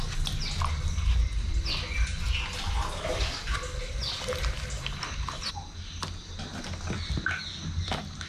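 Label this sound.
birds, water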